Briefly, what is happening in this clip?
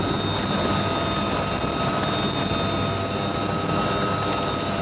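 UH-1Y Venom helicopters running on the ground: steady turbine whine over rotor noise. The sound shifts abruptly in level and pitch several times.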